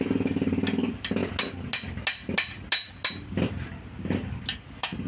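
Hammer striking a steel punch set on the crankshaft end of a Kawasaki Barako engine, driving the shaft to split the crankcase halves: a quick series of sharp metallic hits with a short ring, about three a second, starting about a second in. Before the hits, an engine runs steadily in the background.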